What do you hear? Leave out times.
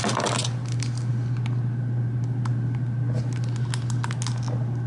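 Cellophane wrapping on boxed eyelash extension trays crinkling as the packs are picked up and handled.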